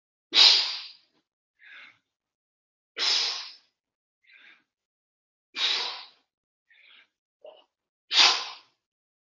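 A man breathing out hard with each push-up: four short, forceful exhalations about two and a half seconds apart, with softer in-breaths between them.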